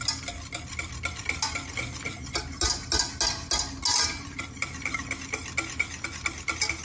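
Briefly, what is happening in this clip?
Wire whisk beating egg yolks by hand in a stainless steel pot: a quick, uneven run of light clicks and scrapes of the wires against the metal.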